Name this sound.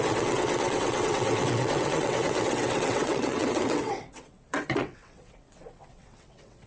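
sewing machine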